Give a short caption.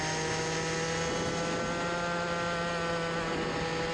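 A kid kart's small two-stroke engine running at racing speed, heard up close.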